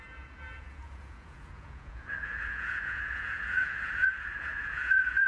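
Plastic pea whistle blown by a golden retriever's breath: one high steady whistle from about two seconds in, turning into a fast trilling warble near the end. A short buzzy toot sounds at the very start.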